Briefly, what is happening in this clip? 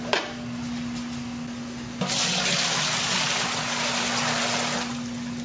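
Water running and splashing over a steady machine hum, with a few sharp knocks.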